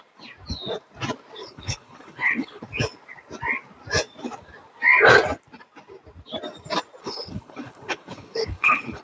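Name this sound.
timer beep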